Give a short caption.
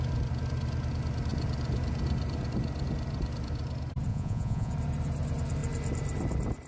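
Subaru Impreza flat-four boxer engine being started: a few clicks.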